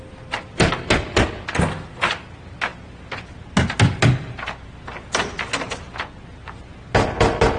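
Knocking and banging on a hard surface, in several runs of quick raps with short gaps between them.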